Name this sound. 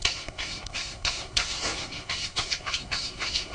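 kitten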